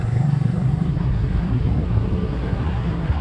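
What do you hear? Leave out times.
Motorcycle engine running steadily under way.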